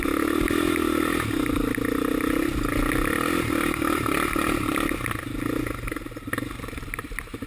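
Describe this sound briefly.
Honda 400EX ATV's single-cylinder four-stroke engine running as the quad is ridden over rough, snowy ground, its pitch rising and falling with the throttle, with scattered knocks and clatter.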